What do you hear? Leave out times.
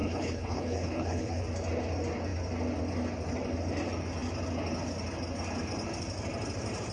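Spomasz 450 paddle mixer running empty: its electric drive hums steadily and low as the paddles turn in the stainless-steel trough.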